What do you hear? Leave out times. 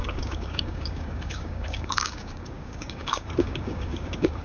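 Close-miked chewing of crispy fried chicken coated in spicy red sauce: a steady run of short, sharp crackling clicks as the fried coating is bitten and chewed.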